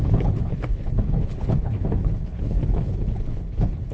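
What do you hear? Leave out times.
Toyota 4Runner crawling slowly, heard from inside the cabin: a steady low rumble of engine and tyres, with branches of thick brush scraping and swishing along the body.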